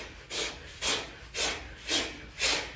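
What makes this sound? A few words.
breathing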